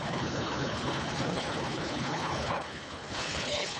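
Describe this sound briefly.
Woodworking saws running steadily, among them a vertical band saw cutting lumber, with a few sharp knocks of wood.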